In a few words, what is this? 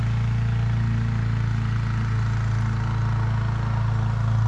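lawn mower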